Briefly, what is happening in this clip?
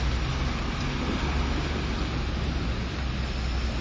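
Heavy trucks running in slow traffic on a muddy road: a steady engine and traffic noise, deepest at the low end, with no distinct single events.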